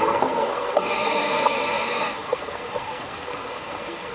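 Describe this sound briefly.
Scuba diver breathing through a regulator underwater.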